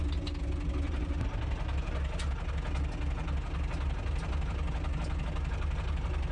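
Universal U445 DT tractor's diesel engine running steadily with a pulsing low rumble.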